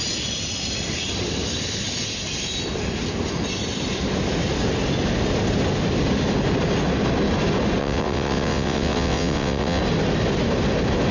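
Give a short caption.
Freight cars of a Norfolk Southern mixed freight train rolling past with a steady rumble of steel wheels on rail and some clickety-clack. High-pitched wheel squeal comes and goes in several spells.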